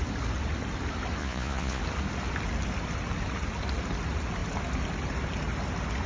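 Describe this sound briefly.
Heavy rain falling and storm runoff running over the ground, a steady wash of water noise.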